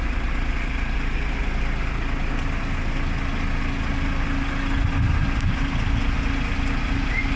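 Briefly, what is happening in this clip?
DAF XF 460 tractor unit's PACCAR MX-13 six-cylinder diesel idling steadily, a low even rumble.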